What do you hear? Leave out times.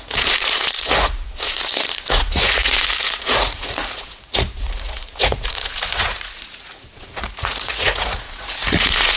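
Floam fizz slime, microfloam beads mixed with snow fizz, squeezed and kneaded in the hands, giving a crunchy, crackling sound. It comes in waves of squeezing with two brief lulls.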